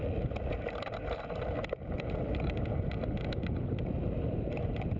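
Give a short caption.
Mountain bike riding fast down a dirt trail, heard from a camera mounted at the front: a steady rumble of knobby tyre on dirt and wind.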